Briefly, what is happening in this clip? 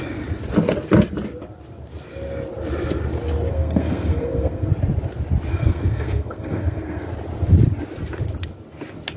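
Indistinct voices mixed with irregular clicks and knocks from handling close to the microphone.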